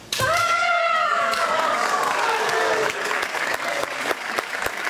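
A kendoka's kiai: a sharp crack, then one long shout that slides down in pitch over about two and a half seconds. Applause starts under the shout about one and a half seconds in and carries on as the referees raise their flags for a point.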